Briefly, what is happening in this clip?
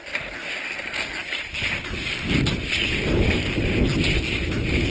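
Skis sliding over snow in a steady rhythm of strides, with short clicks from pole plants and wind rumbling on the camera microphone.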